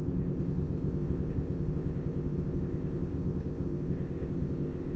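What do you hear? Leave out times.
Airbus A321's IAE V2500 jet engines and rushing airflow heard inside the cabin: a steady, loud, low roar.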